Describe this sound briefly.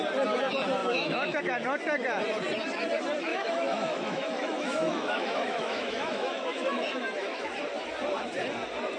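Many people talking at once: the steady chatter of a crowded flower market's buyers and sellers, with no single voice standing out.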